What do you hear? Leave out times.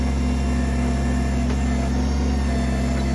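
Kubota BX23S tractor-backhoe's three-cylinder diesel engine running steadily and loud while the hydraulic backhoe works a tree stump loose.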